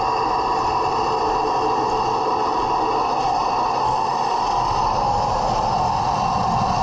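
1/16-scale Heng Long T-90 RC tank driving, heard from a camera mounted on its hull: a steady whine from its small electric drive motors and gearboxes, with the rattle of its running gear.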